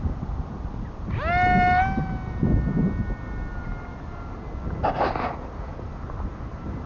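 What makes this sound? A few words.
model plane motor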